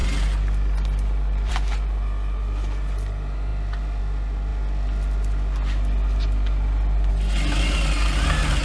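Global industrial sewing machine humming steadily with its motor running. About three quarters of the way in it starts stitching through faux leather at speed, with a fast rhythmic clatter.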